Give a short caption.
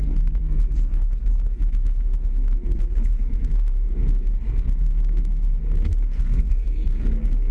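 Nissan Patrol 4WD driving over a rough dirt track, heard from inside the cabin as a steady deep rumble of engine and running gear.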